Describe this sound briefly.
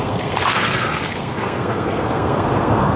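Seashore ambience: water washing against rock in three slow swells, with many waterbirds calling faintly.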